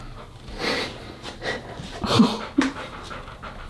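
A goldendoodle panting while being held up in a person's arms, with a couple of louder breaths about one and two and a half seconds in.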